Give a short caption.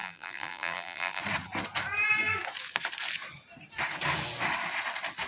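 Plastic bag lining a bowl crinkling and rustling as gloved hands press filling into packed rice, with scattered small crackles.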